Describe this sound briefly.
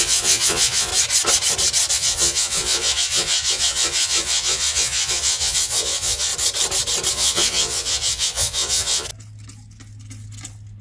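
Sandpaper rubbed by hand over an old sword's metal hilt and blade in fast, even back-and-forth strokes.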